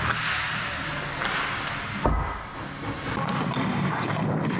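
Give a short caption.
Ice hockey play heard up close: skate blades scraping and carving on the ice.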